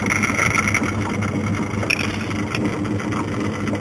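Aerosol can of electrical insulation varnish hissing as it sprays onto a copper armature winding, stopping about a second in. A steady low machine hum continues underneath, with a couple of light clicks afterwards.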